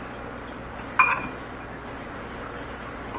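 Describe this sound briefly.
Metal fork clinking against a glass bowl as pickle slices are turned in beaten egg: a few light, scattered ticks.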